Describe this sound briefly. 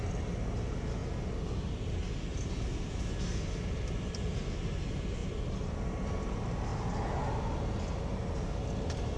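A vehicle engine running steadily with a low rumble, heard from inside a car's cabin.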